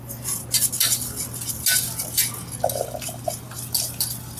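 Wire whisk stirring in a stainless steel saucepan, its wires ticking irregularly against the pan while egg-yolk mixture is whisked into warm milk.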